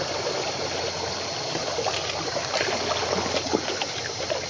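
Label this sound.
water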